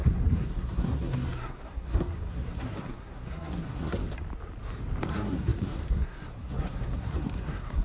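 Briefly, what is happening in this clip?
Wind buffeting a helmet camera's microphone during a fast ski descent, with the hiss of skis cutting through soft snow.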